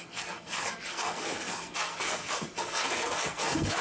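A kitten digging and scratching in cat litter: repeated raspy scraping strokes, a few each second.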